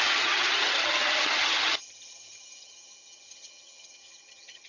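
Stir-fried corn, green tomatoes and fried salted fish sizzling in a wok just after a little water has been added, heating toward a boil. About two seconds in, the sizzle drops suddenly to a much quieter hiss with a few small crackles.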